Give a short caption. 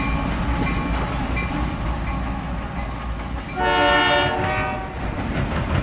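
CSX freight train passing: the locomotive's air horn sounds the grade-crossing signal of two long blasts, one short and one long.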